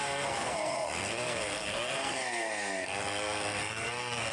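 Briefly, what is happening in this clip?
Stihl 070 two-stroke chainsaw ripping a log lengthwise into planks, running at high revs under load. Its pitch wavers and swings up and down again and again as the cut loads and frees the engine.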